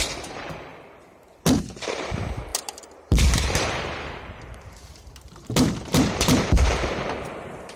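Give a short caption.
Special-effects pyrotechnic charges going off in the snow, staged as enemy fire hitting the ground: a string of sharp bangs, some in quick bursts of two or three, each trailing off in a rolling echo.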